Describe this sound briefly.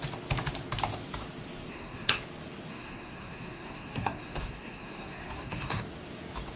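Keys of a wireless desktop PC keyboard being typed on.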